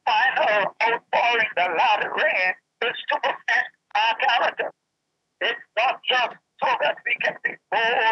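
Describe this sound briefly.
Speech over a video call, a man's voice talking in short phrases, with the gaps between phrases cut to dead silence.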